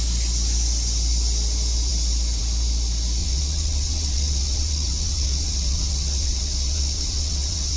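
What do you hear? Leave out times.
M7 railcar toilet flush cycle over the low rumble of the moving car.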